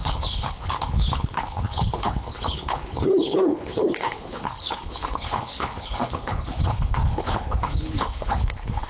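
Horse hooves clopping on pavement at a walk: a steady run of sharp, hard knocks.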